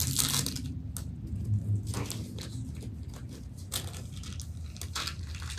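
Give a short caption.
Plastic candy wrappers crinkling and tearing as they are handled and opened.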